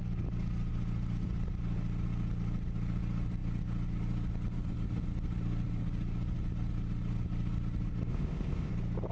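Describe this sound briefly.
Ferry's engine running with a steady low drone.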